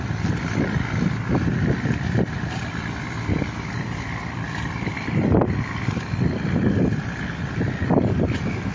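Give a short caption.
Boat engines running with a steady hum, while gusts of wind buffet the microphone with uneven low rumbles.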